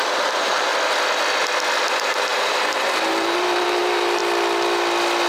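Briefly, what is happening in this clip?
Arctic Cat mini bike's small engine running while riding, with wind rushing past.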